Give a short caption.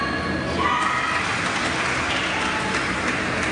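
Basketball game in an echoing gymnasium: high voices calling out over a crowd murmur, with scattered thuds of a ball bouncing on the hardwood court.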